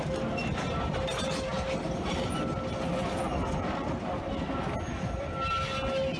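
Loaded sugar-cane railcars rolling slowly past on the rails: a steady rumble of wheels and cars, with a thin steady squeal over it and a sharp click about one and a half seconds in.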